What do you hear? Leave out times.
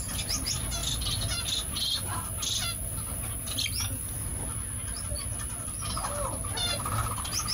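Small aviary birds, finches and Bourke's parakeets, chirping: many short, high chirps scattered throughout.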